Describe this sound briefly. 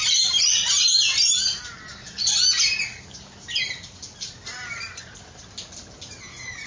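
Several birds squawking and chattering.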